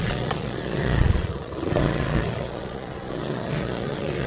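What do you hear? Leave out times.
Small motorcycle engine running while riding.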